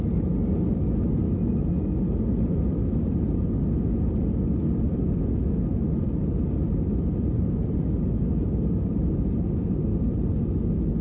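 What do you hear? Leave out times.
Steady low rumble of an Airbus A320's jet engines heard inside the cabin from a seat over the wing, as the airliner moves along on the ground.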